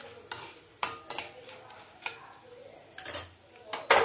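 Steel spoon scraping and stirring pieces of edible gum (gond) roasting in ghee in a stainless-steel kadhai. It comes as about six irregular strokes, the loudest near the end, over a faint sizzle of the gum frying on a low flame.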